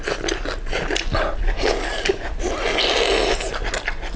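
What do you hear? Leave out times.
Close-miked eating sounds: biting, tearing and chewing braised shank meat off the bone, with many quick wet clicks and crunchy bites.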